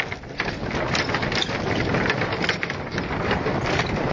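Bicycle wheels rattling over the loose, uneven boards of a wooden plank bridge: a dense, continuous clatter of knocks.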